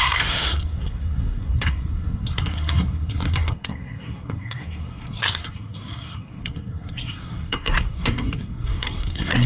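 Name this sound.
impact wrench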